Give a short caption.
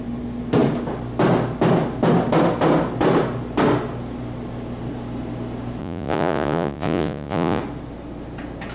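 Repeated knocks and bangs on a large wooden television cabinet and its panel, in irregular bursts with short pauses, over a low steady hum.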